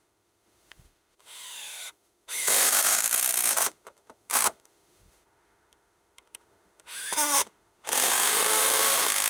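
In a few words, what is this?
power drill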